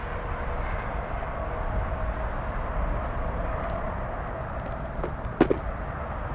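Steady drone of road traffic with a low rumble, broken about five and a half seconds in by a sharp knock, with a fainter click just before it.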